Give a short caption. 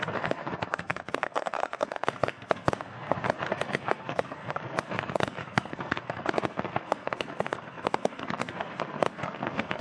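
Display fireworks.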